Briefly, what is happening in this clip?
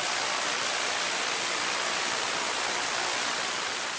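A few clicks as the DADI DA-968 ultrasonic cleaner's panel buttons are pressed.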